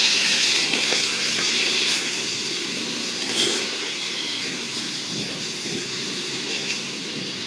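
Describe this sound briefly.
Outdoor street ambience.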